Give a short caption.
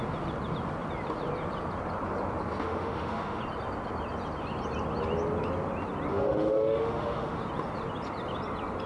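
Outdoor ambience with birds chirping.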